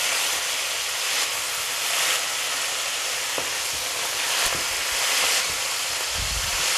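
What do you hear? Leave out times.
Skin-on chicken drumsticks and thighs sizzling steadily as they brown in hot olive oil in a frying pan, with a few soft knocks as the pieces are turned with tongs.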